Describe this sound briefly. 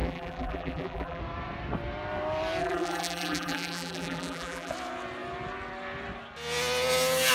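Racing sportbike engines at full speed on a road course, revving hard, their pitch climbing and dropping again and again through gear changes as the bikes pass.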